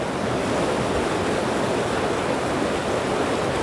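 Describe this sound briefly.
Fast mountain river rushing steadily over rocks in a white-water riffle.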